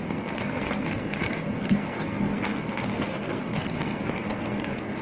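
Soft crinkling of a clear plastic bag being pulled off a small model airplane part, a few faint rustles and a light knock about two seconds in, over a steady room hum.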